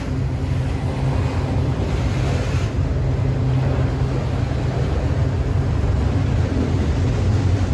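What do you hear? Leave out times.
Steady rumble of a long string of autorack freight cars rolling past on steel wheels and rail.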